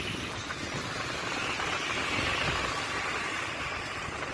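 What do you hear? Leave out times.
Steady wind rush and road noise from riding a motorbike at speed, the wind buffeting the microphone, with a few stronger gusts.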